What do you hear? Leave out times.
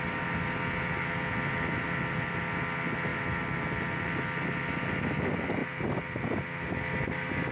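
Speedboat engine running steadily at high speed, heard from on board, with the rushing noise of the hull hitting and skimming the water.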